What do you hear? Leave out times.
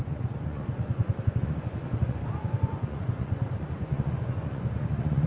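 City street traffic at an intersection, a steady low rumble of passing motorbikes and cars.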